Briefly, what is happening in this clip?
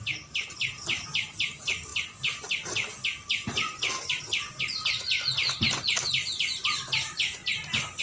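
A bird calling without a break.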